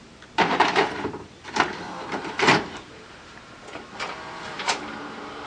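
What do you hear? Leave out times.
A VHS cassette pushed into a VCR and drawn in by the deck's loading mechanism: a series of clicks and clunks, with a motor whirring between the later ones as the tape is threaded and play starts.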